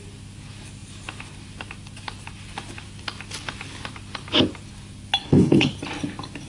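Paintbrush dabbing and scrubbing paint onto paper, heard as faint scratchy ticks. About five and a half seconds in come a few loud knocks and clatter from handling close to the microphone.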